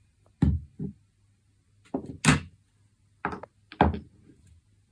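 Small bottles being handled and set down on a wooden floor and in a plastic basket: a series of irregular knocks and clunks, about seven in all, the loudest about two and a half seconds in.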